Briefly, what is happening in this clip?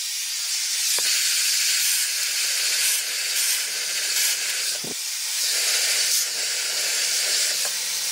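Hand-held hair dryer with a nozzle attachment blowing, a steady airy hiss over a faint low hum, swelling and easing as it is moved over a round brush in the hair. A few faint clicks from the brush and dryer being handled.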